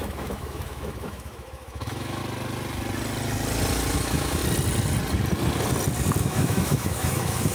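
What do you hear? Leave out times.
A Honda 125 cc Cub's single-cylinder four-stroke engine running under way, with wind buffeting on the microphone. The engine note rises and falls several times as the bike speeds up and slows down.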